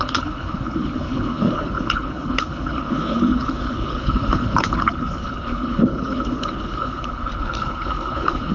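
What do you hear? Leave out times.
Underwater sound of a swimming pool during an underwater hockey game.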